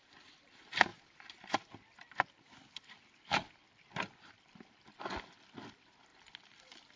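A series of irregular sharp knocks and slaps, roughly one a second, the loudest about a second in, with a duller, heavier thud near the end.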